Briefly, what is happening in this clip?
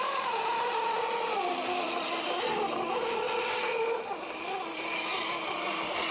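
Brushless electric motors of two RC scale crawler trucks whining as they drive through a shallow creek, the pitch wavering with throttle, over the sound of running water.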